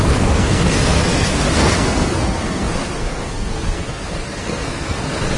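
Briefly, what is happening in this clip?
Ocean surf.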